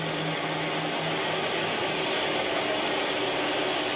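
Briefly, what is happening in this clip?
Steady, loud machinery noise of a thermal power plant.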